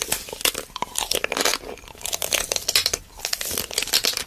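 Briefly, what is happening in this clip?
Crunching as something hard and crisp is bitten and chewed.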